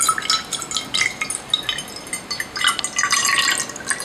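Water poured from a glass measuring cup into a shallow glass dish, splashing with irregular small pitched plinks and drips, thinning out midway and picking up again.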